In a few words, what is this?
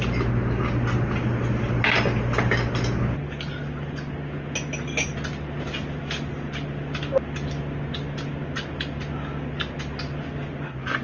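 cutlery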